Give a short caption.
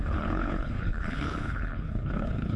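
Sport quad (ATV) engine running under throttle while being ridden over sand, its pitch rising and falling with the throttle, heard close up from the rider's helmet.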